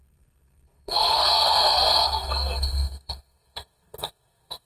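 P-SB7 spirit box sweeping through radio stations. About a second in comes a couple of seconds of loud radio static, which then breaks into short choppy blips of static about twice a second as the box jumps from station to station.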